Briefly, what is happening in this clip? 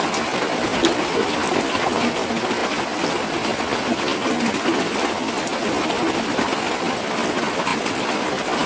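Steady rain falling, an even hiss with scattered sharp drop taps, as rainwater hits and streams down a clear plastic sheet.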